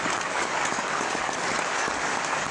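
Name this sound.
applause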